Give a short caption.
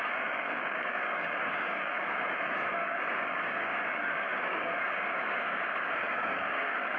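Homemade 80 m QRP SSB receiver giving out a steady hiss of band noise through its speaker while it is tuned across the band in lower sideband.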